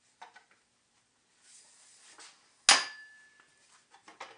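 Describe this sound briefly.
Folding metal miter saw stand being unfolded and set up: a series of sharp metal clanks, about eight loud ones spread out with quieter clicks between, several ringing briefly.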